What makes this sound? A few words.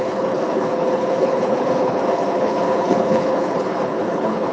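car interior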